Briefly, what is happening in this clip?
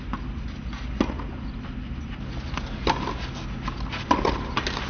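Tennis balls being struck by rackets and bouncing on a clay court.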